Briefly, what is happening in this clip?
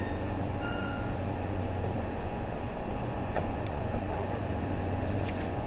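NJ Transit commuter train standing at the platform, giving off a steady low hum. Two short tones.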